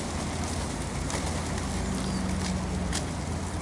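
A flock of pigeons feeding on scattered grain: a low coo for about a second midway and a couple of short sharp wing flaps, over a steady low background rumble.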